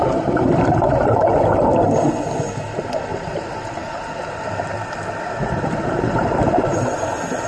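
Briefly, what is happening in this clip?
Scuba divers' exhaled regulator bubbles gurgling underwater, heard through the camera's underwater housing.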